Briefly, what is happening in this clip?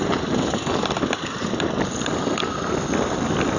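Distant Boeing 747-400 with four Pratt & Whitney PW4056 turbofans taxiing at low thrust: a steady low rumble mixed with wind on the microphone.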